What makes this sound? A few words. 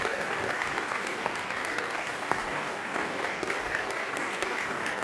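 audience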